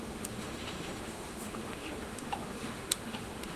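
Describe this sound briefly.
A metal spoon clicking against a plate now and then while someone eats.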